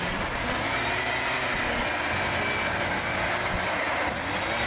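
Stihl backpack mist blower's small two-stroke engine running steadily, its fan blowing a water mist out of the nozzle.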